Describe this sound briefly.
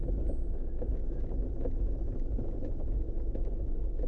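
A Jeep driving slowly over a rocky gravel trail: its engine runs with a steady low rumble, with scattered small clicks of stones under the tyres.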